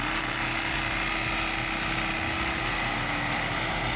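Electric carving knife running as it cuts through a catfish fillet: a steady motor buzz with a thin high whine that starts just after the beginning and holds steady.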